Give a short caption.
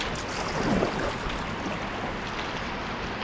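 Steady rush of river water, with wind rumbling on the microphone.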